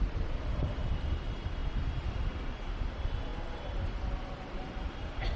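Steady low rumble of background noise, with no speech over it.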